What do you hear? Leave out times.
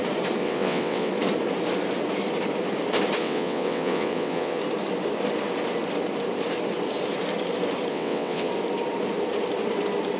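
Inside the cabin of an Airbus A320-200 on its landing roll: a steady roar and rumble from the runway and engines, with rattling in the cabin.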